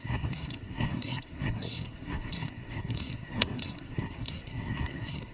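Sailboat under way: a low rumble of wind and water with scattered clicks and knocks from the boat's rigging and deck fittings, and one sharp knock about three and a half seconds in.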